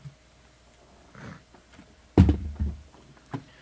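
Handling noise from a shrink-wrapped trading card box being picked up to be opened. A faint rustle, then a sudden thump with a short rustle a little past halfway, and a single click near the end.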